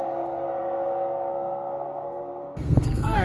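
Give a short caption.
Drag-racing car, a Chevrolet Cobalt with a 400-cubic-inch engine, accelerating hard down the strip.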